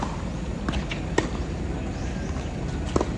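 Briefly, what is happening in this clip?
Tennis ball struck by rackets and bouncing on a hard court during a doubles rally.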